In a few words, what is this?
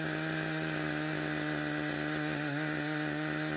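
chainsaw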